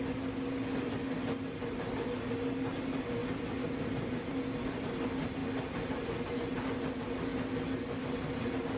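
Sukup grain dryer running, its fans making a steady, loud hum with a constant pitch over a rush of air.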